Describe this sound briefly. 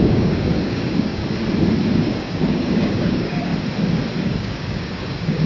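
Heavy rain falling steadily.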